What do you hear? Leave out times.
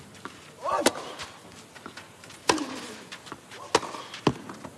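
Tennis rally on a clay court.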